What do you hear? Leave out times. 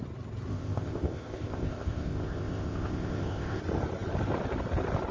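Sport motorcycle engine running while being ridden, with wind buffeting the microphone.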